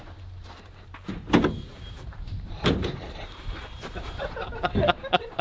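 Homemade wooden ramp of 2x4s and plastic sheeting knocking as it is handled and loaded: two heavy thuds about one and two and a half seconds in, then a quick run of lighter knocks and clicks.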